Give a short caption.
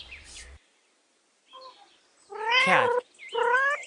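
Domestic turkeys gobbling, with high chirping calls in between.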